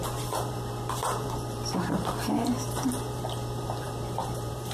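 A metal spoon clicks and scrapes against plastic tubs while soft gelatin is scooped out and cut up, with the sharpest click about a second in. A few short low squelchy sounds come around two to three seconds in, over a steady low hum.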